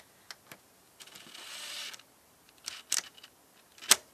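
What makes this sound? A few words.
impact driver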